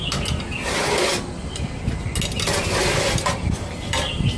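Metal tongs and a hinged wire grill basket clinking and scraping, with several sharp clicks and two longer scrapes, as banana-leaf-wrapped lemper are loaded into the basket.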